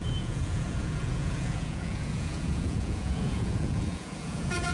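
Steady low rumble of a car on the move heard from inside its cabin, engine and tyre noise on the road, with a brief pitched sound near the end.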